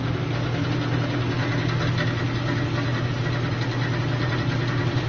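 Antique General Electric belt-drive refrigerator running: its electric motor driving the rotary compressor by belt, a steady low hum.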